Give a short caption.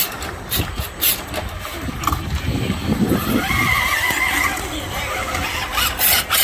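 Radio-controlled scale rock crawler with a brushed electric motor, whining in short bursts as it climbs loose rock, with tires and chassis scraping on stone.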